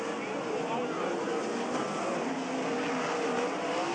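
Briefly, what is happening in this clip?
A field of winged sprint cars' V8 engines racing, several engines at once rising and falling in pitch as they throttle on and off through the turns.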